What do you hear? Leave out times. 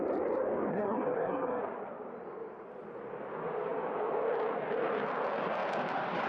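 F-16AM Fighting Falcon fighter jet's Pratt & Whitney F100 turbofan, heard from the ground as the jet manoeuvres overhead.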